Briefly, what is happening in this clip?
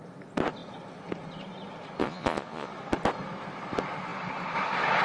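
Ride-on miniature railway locomotive approaching along light jointed track.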